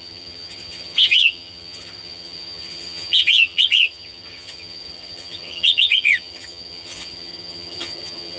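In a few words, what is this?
bulbul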